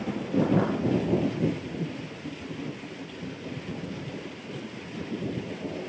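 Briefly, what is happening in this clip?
Steady rain falling.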